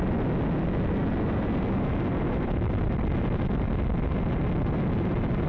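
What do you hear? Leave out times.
Loud, steady rushing noise from the onboard audio of an FPV model plane in flight: wind and motor noise, with a faint wavering whine.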